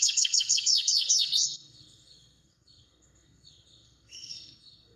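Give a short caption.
Yorkshire canary singing in two long bouts of rapid trills and rolls.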